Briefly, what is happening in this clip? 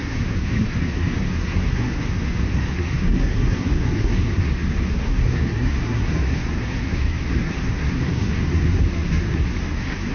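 Steady rain during a thunderstorm, with a low, continuous rumble of thunder underneath.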